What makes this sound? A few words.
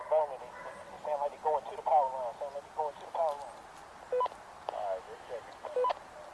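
hunting dog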